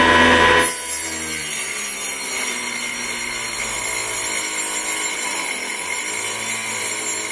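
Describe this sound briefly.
Home-built mini table saw, its small circular blade belt-driven by a cordless-drill motor, runs free with a steady whine.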